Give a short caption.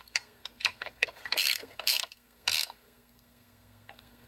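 Socket ratchet on a long extension clicking in short bursts of ratcheting strokes as it works a bolt in the engine bay of a Subaru WRX.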